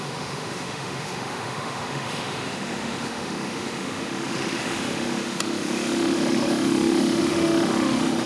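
A motor vehicle's engine running, a low steady hum that grows louder over a few seconds and eases off near the end, as when a vehicle passes by.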